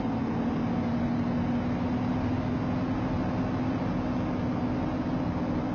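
Steady vehicle engine and road noise picked up by a dashcam inside a vehicle, with a constant low hum that does not rise or fall.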